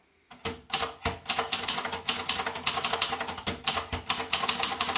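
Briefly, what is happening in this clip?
Torpedo 10/50 portable manual typewriter.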